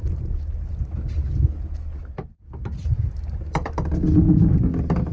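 Steady low wind rumble on the microphone aboard a boat at sea, with a brief drop-out about halfway through and a few light knocks after it.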